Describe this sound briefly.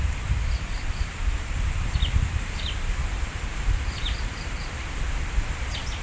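Wind rumbling on the microphone in uneven gusts.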